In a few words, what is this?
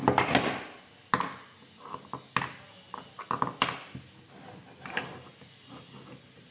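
wood knocks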